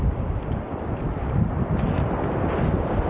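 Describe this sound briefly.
Wind buffeting the camera microphone with a heavy low rumble, over small Lake Superior waves washing onto a pebble beach.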